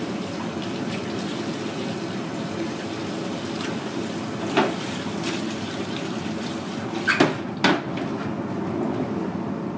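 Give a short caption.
Water running steadily from a kitchen sink spray hose, rinsing shellfish meat on a cutting board.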